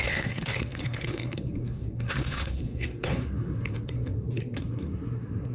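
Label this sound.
plastic bag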